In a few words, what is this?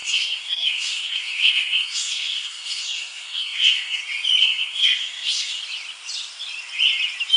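birds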